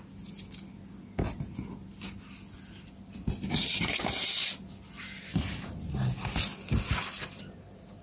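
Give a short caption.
Paper rustling and soft knocks from an old paper-wrappered book being handled.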